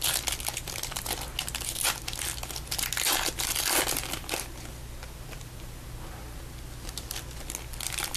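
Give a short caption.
Foil trading-card pack wrappers crinkling and tearing as packs are ripped open by hand, with cards slid and shuffled in between.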